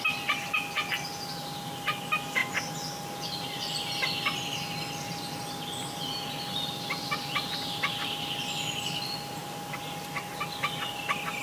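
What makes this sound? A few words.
bird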